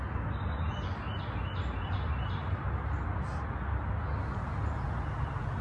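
Steady outdoor background noise, with a bird chirping a quick run of about six short notes between about one and two and a half seconds in.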